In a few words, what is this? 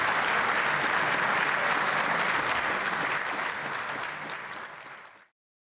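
applause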